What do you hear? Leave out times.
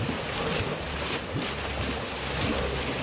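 Water pouring out of an outfall in a stone wall, a steady loud rushing splash.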